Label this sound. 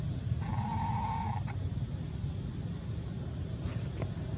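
monkey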